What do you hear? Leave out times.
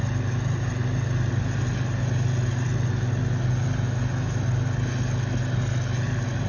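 Boat engine running steadily at speed, a loud even drone with a strong low hum and a steady hiss above it, holding one pitch throughout.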